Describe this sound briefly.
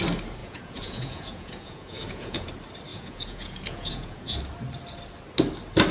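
Small blocky plastic Minecraft toy figures being handled and set down on a tabletop: scattered light clicks and taps of plastic, with a few sharper knocks.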